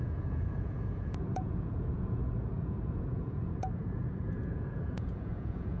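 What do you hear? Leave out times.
Road and wind noise of a car cruising at highway speed, heard from inside the car.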